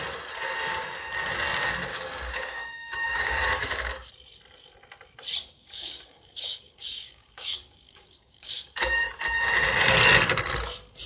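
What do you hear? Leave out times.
Radio-controlled model car's motor and gear drive whining as it drives across a laminate floor.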